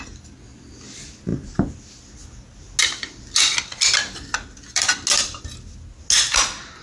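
A run of about ten sharp clicks and clacks of small hard items being handled on a tabletop, starting about two and a half seconds in, after a couple of faint soft taps.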